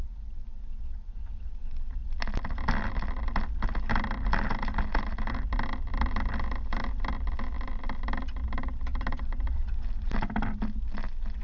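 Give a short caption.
Vehicle driving over a rough gravel road, heard from inside the cabin: a steady low rumble of tyres and body.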